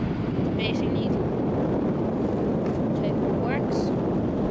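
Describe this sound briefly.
Steady low rushing of wind buffeting the microphone.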